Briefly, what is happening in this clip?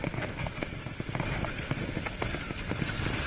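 Suzuki V-Strom 650's 645 cc V-twin running as the motorcycle is ridden on an unpaved trail, under a constant crackle and ticking of gravel and stones under the tyres.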